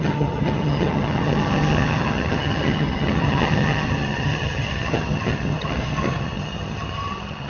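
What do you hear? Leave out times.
Southeastern electric multiple unit running out along the platform.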